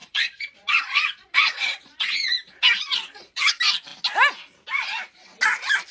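Small puppy yapping and yelping over and over in quick high-pitched bursts, a few a second, some calls swooping up and down in pitch.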